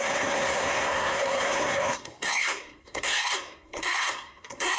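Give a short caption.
Small metal lathe running while a tailstock drill bores into the workpiece.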